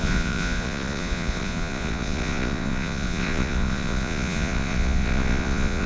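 Jet ski running under way, a steady low rumble of engine and water with heavy wind buffeting on the microphone.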